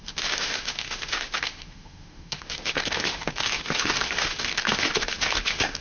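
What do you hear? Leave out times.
Water sloshing inside crumpled plastic water bottles, with the thin plastic crinkling, close to the microphone: a quiet, dense stream of small splashes and crackles.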